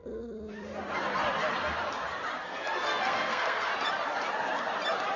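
Several people laughing continuously, dropping out for about half a second at the start.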